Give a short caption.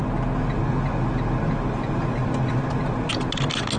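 Semi truck's diesel engine running steadily, heard from inside the cab.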